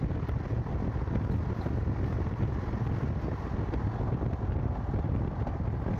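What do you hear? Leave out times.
Wind buffeting the microphone at the open door of a moving Indian Railways express train, over the steady low rumble of the coaches running along the track.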